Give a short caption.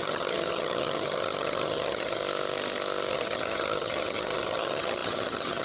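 3/8-inch cordless impact wrench hammering on a half-inch bolt through the centre of a wheel, drawing its bearing into the seat.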